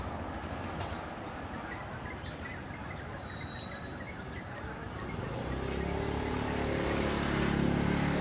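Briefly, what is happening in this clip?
Street traffic noise.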